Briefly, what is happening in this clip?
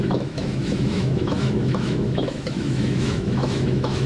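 A metal spatula scraping and clanking against a wok as meat in red wine lees is stir-fried, with many short clicks and scrapes over a steady low rumble from the wok range.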